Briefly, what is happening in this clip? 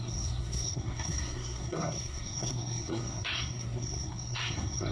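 Crickets chirping in a high, pulsing trill. Scattered taps and scrapes from a cat's paws pawing at the crickets in a clear plastic bin.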